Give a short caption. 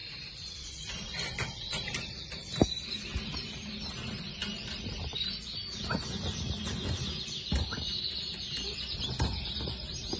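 Canary chicks begging in the nest, a continuous high, rapid cheeping while the hen feeds them. A few sharp knocks break in.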